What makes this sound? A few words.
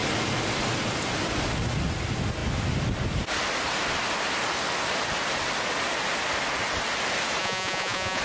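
typhoon wind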